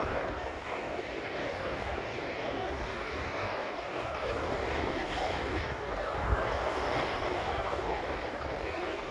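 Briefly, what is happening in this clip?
Small waves washing onto a sandy beach, a steady surf hiss, with wind buffeting the microphone.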